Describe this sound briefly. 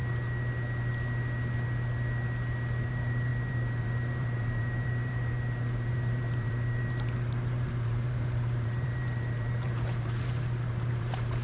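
Boat motor running steadily with a low hum.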